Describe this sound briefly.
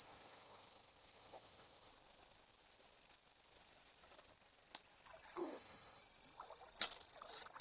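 A steady, high-pitched chorus of night insects, unbroken throughout, with a few faint short knocks below it.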